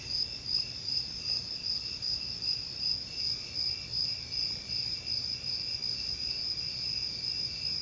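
Crickets chirping: a steady high trill that swells and fades about twice a second.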